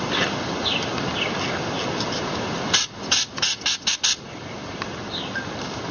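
Aerosol spray can let off in about six short, quick hissing bursts about halfway through, spraying cleaner onto a rag at a spark plug wire.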